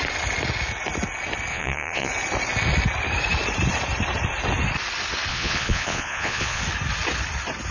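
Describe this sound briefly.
Battery-powered RC rock crawlers driving on asphalt: the small electric drive motors and gearboxes whine over an uneven low rumble with small knocks.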